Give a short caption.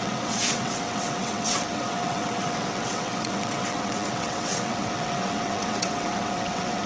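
A steady motor hum with one constant whine, with scattered sharp clicks and clinks of metal tongs and cooked king prawns being set down on a ceramic plate.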